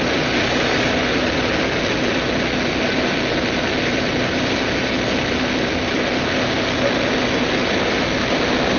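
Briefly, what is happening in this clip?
Stagecoach city bus's diesel engine idling close alongside, a steady rumble with a faint steady hum.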